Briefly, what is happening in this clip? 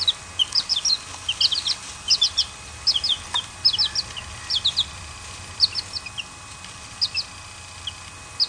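A brood of Buff Orpington and bantam chicks, about three days old, peeping.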